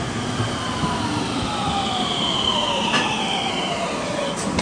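521 series electric train braking to a stop, its traction motors whining in several tones that fall steadily in pitch as it slows. A few sharp clicks come near the end.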